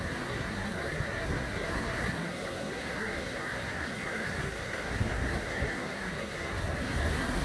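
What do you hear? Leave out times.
Small waves breaking and washing up a sandy beach in a steady rush of surf, with wind gusting on the microphone.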